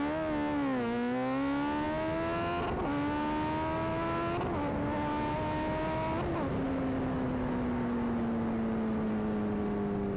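Kawasaki Z900 inline-four motorcycle engine accelerating through the gears: the note climbs, drops with quick upshifts about three, four and a half and six and a half seconds in, then slowly falls.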